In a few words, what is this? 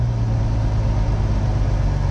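truck engine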